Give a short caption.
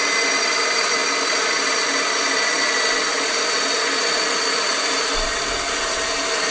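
Inland DB-100 diamond band saw running, its diamond blade grinding through a glass bottle under a water drip. It makes a steady hiss with a thin, high whine.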